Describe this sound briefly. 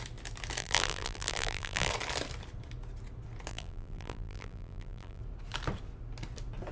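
Silver foil wrapper of a Topps Tier One trading-card pack crinkling as it is pulled open.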